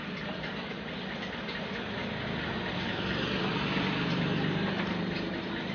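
An engine running steadily, swelling slightly louder toward the later part and easing off near the end.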